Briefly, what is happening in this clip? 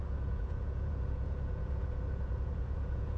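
Volvo semi truck's diesel engine and drivetrain running at a steady drone, heard from the cab, with a deep rumble under a few steady tones.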